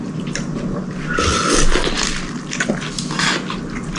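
Eating sounds: crunching and chewing into a fried samosa, with scattered small clicks and crackles and the loudest crunch about two seconds in.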